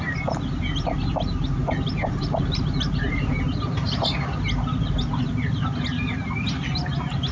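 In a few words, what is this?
chicken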